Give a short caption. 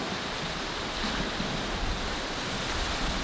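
Wind and the wash of small waves on open water: a steady hiss.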